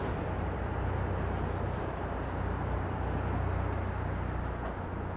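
A train running past with a steady rumble and a low hum underneath.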